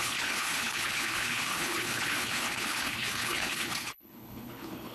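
Beef bone broth pouring from a slow-cooker crock through a fine mesh strainer into a metal roasting pan, a steady splashing stream. It cuts off suddenly about four seconds in.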